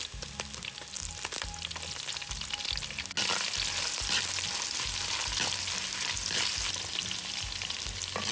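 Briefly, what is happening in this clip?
Spices, curry leaves and pandan sizzling in hot oil in a clay pot, stirred with a coconut-shell spoon that clicks and scrapes against the pot.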